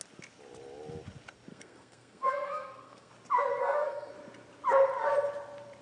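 A dog giving three loud, drawn-out barks about a second apart in the second half, after a fainter whine about half a second in.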